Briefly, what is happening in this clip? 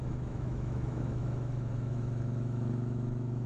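V-twin motorcycle engine running steadily at cruising speed, heard from the rider's seat with wind noise rushing past.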